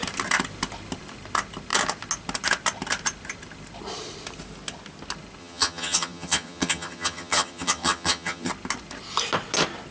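Scalpel blade picking and scraping bits of melted plastic out of the underside of a plastic Parkside Dundas 21-ton hopper wagon, heard as a run of small irregular clicks and scratches with one louder click near the end.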